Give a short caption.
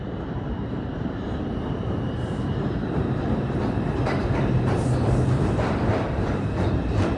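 An R142 subway train pulls into the station.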